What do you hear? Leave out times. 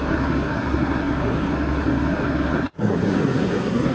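Heavy diesel engine of a mobile crane running steadily while it hoists a precast concrete bridge girder.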